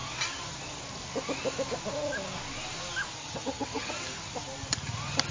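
Chickens clucking, with a quick run of clucks about one and a half seconds in and a few sharp clicks later.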